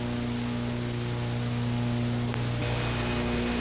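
Steady low electrical hum with a faint hiss, broken by a single sharp click about two and a half seconds in, after which a faint high steady tone joins the hum.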